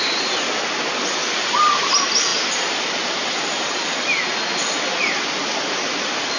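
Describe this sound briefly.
Steady outdoor hiss with birds chirping now and then: short, quick high chirps and a few longer high whistled notes, scattered and not in any rhythm.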